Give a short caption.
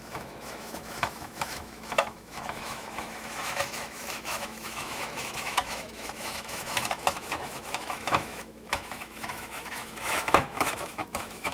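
A rag rubbing baby oil over the plastic of a vintage G.I. Joe Skystriker toy jet, a steady scrubbing with many small clicks and knocks as the hard plastic shifts and taps on the bench.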